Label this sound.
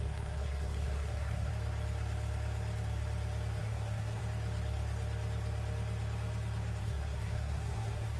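car engine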